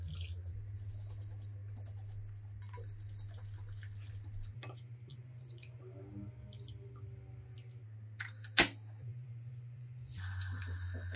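Hot oil sizzling steadily around a batter-coated spiral-cut potato frying in a pan, starting about ten seconds in. Before that come two stretches of hissing and, about eight and a half seconds in, a single sharp click, the loudest sound.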